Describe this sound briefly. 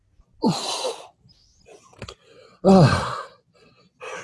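A man breathing hard under the exertion of push-ups.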